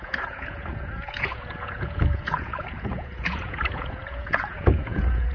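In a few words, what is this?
kayak paddle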